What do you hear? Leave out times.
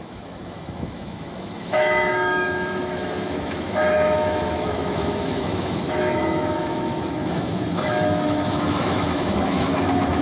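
Lisbon heritage electric tram coming along its street rails.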